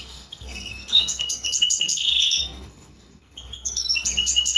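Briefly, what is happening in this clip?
European goldfinch singing.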